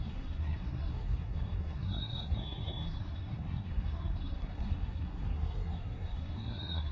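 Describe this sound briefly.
Early-morning suburban ambience: a steady low background rumble with a songbird repeating a short, high two-note call.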